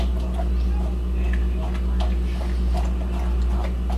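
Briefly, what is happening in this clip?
Wooden spoon stirring chocolate chips melting into sweetened condensed milk in a cast-iron pot, the spoon clicking and scraping softly and irregularly against the pot, over a steady low hum.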